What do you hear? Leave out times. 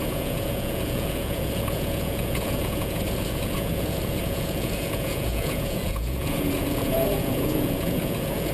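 Truck engine running steadily, heard from inside the cab as a low drone.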